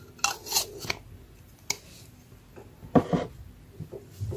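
Plastic lipstick tube clicking and tapping as it is handled: a few sharp clicks in the first second or so, another near two seconds, and a louder, duller knock a little after three seconds.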